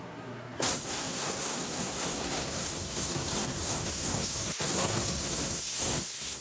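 Steady hiss of blown air, starting suddenly about a second in, with a brief break near the five-second mark: air blowing sanding dust off the freshly sanded wood.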